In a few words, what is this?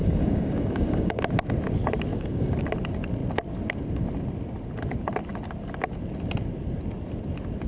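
wind noise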